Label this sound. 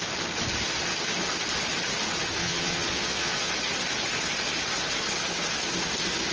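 washing machine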